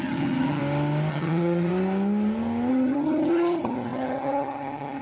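Porsche 911 GT3 RS flat-six accelerating hard, its engine note climbing steadily in pitch for about four seconds. Then it breaks off abruptly and a quieter, lower, steadier engine sound follows.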